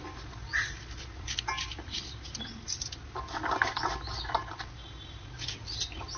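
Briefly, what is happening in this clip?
Knife slicing okra pods into small rounds over a stainless steel bowl: faint, irregular clicks and taps as the blade cuts through and the pieces drop into the bowl.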